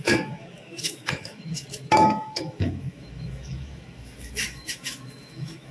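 Knife cutting raw plantain into chunks that drop into a steel bowl: a few separate sharp clicks and knocks. The loudest comes about two seconds in, with a short metallic ring from the bowl, and lighter ticks follow near the end.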